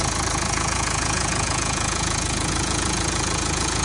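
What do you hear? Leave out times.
Renault Clio's diesel engine idling steadily and smoothly, purring, just after a new timing belt and water pump have been fitted and the coolant bled.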